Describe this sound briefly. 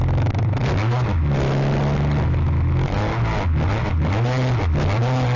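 RC aerobatic biplane's engine running at speed, recorded on board and very loud.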